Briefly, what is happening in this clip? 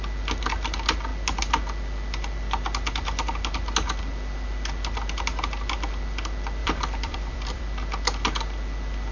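Touch typing at about 50 words per minute on a Fnatic Gear miniSTREAK mechanical keyboard with Cherry MX Silent Red switches, which are linear and dampened. The keystrokes come fast and uneven, with brief pauses between runs.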